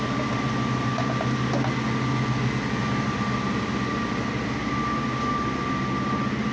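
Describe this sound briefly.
A steady mechanical hum that holds one pitch, broken by a few sharp clicks.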